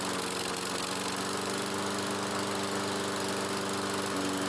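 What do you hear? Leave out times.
Toro Recycler walk-behind mower's single-cylinder Kohler engine, just restarted and running steadily while it warms up on its automatic choke.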